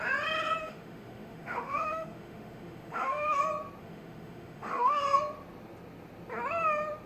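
Domestic cat meowing five times, about one and a half seconds apart, each meow a short call that rises and then falls in pitch.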